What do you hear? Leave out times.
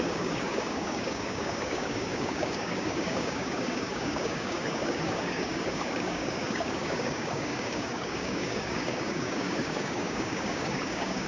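River water running steadily over stones, a continuous rushing.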